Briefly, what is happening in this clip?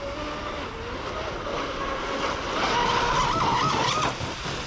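Pro Boat Blackjack 42 RC boat's brushless electric motor whining at speed across the water, its pitch rising and falling with the throttle.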